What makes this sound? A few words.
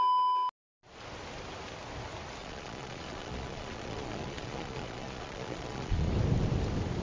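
noise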